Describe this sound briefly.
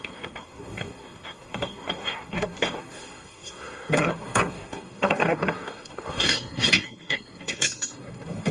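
Steel mounting hardware of an air spring helper kit clinking and knocking as bolts are threaded loosely into an upper mount bracket, with bursts of rapid clicking.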